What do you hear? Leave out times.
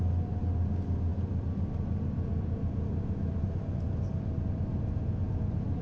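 2003 Mercedes-Benz O 530 Citaro city bus running, its diesel engine note steady and low, with a faint whine that glides slowly down in pitch as the sound gradually eases off.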